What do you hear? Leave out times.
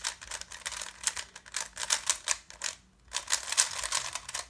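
Sengso Yufeng 3x3 speedcube turned rapidly by hand: fast plastic clicking and clacking in several bursts with short pauses between.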